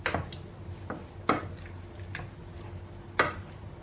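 Wooden spoon stirring chopped vegetables in simmering sauce in a nonstick pan, knocking and scraping against the pan about six times at uneven intervals, over a faint steady hum.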